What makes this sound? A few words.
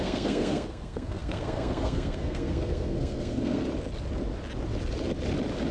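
wind noise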